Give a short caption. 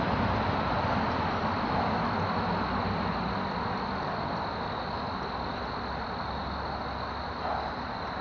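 Steady rush of distant road traffic, swelling and easing slowly, under a steady high-pitched drone.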